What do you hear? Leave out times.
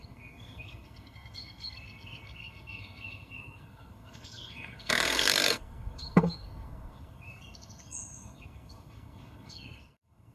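Small birds chirping and trilling over a faint steady background, in a wordless outdoor stretch.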